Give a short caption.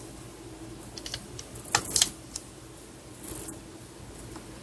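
Plastic pry tool working into the seam of a power bank's casing: faint scraping with about four sharp clicks.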